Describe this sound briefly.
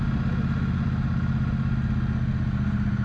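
Motorcycle engine running under way, its pitch rising and falling as the revs change.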